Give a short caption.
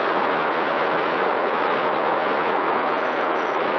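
Steady rush of wind buffeting a bicycle-mounted camera on a fast road descent, with a faint steady whine underneath.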